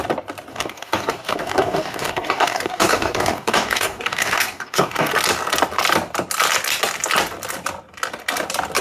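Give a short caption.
Stiff clear plastic toy packaging being handled and pried open by hand: continuous rapid crackling and clicking, with a few brief pauses.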